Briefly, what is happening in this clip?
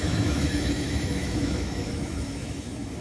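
Electric freight train passing close by a station platform.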